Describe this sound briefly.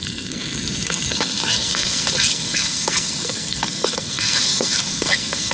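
Chopped chili sizzling in melted butter in a small camping frying pan, with a metal fork clicking and scraping against the pan as it is stirred.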